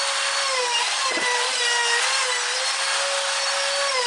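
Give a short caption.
Compact trim router running at high speed while its bit cuts a circular groove in birch plywood, the whine dipping in pitch each time the bit loads up. It starts and spins down between three runs, with a few sharp knocks of handling before the third run.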